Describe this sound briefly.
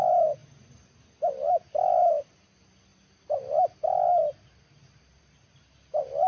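Spotted dove cooing.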